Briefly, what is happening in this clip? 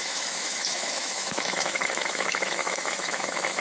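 Hot oil in a kadai sizzling and bubbling steadily with fine crackles as a ladleful of kandarappam batter deep-fries.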